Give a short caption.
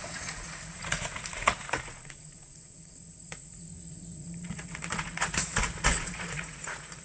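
Insects trilling with a steady high note over a low, even engine hum from a pickup truck idling. Several louder swells of rustling noise with clicks come and go.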